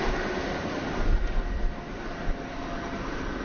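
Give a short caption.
Electric locomotive passing close by, its wheels rumbling on the rails.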